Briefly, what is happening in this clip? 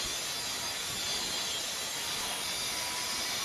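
Mitre saw cutting through a wooden board.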